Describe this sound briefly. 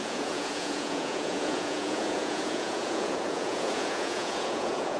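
Keihan electric train running past the station platform.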